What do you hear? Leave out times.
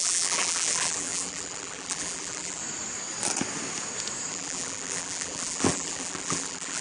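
A ground mat rustling in bursts as it is smoothed and handled by hand, over a steady high drone of insects.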